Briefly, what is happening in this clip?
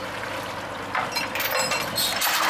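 A truck-mounted well-drilling rig running steadily while a new section of drill stem is added, with repeated sharp metal clanks and knocks from the pipe and rig fittings through the running noise.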